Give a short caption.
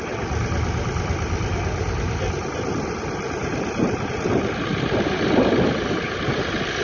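Blue Ford tractor's engine running steadily at low revs while it pulls a mounted plough through the soil.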